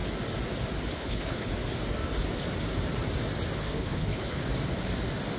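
Insects chirping in short high pulses over a faint, steady low rumble of distant road traffic. The speaker puts the traffic, unusual in this spot, down to mass evacuation.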